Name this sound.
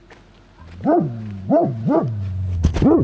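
dog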